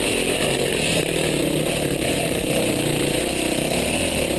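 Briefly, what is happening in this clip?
Enduro dirt bike engine running and revving as it rides a rough trail, with clatter and scraping from the rough ground.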